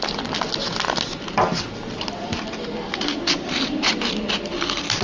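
Handmade paper blind bag with clear-taped edges crinkling and crackling as it is squeezed and cut open with scissors, with many scattered sharp clicks.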